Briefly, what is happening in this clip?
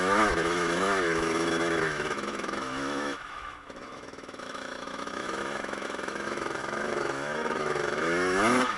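A 1988 Honda TRX250R ATV's new 250 cc two-stroke single-cylinder engine being ridden hard, its revs climbing and falling again and again.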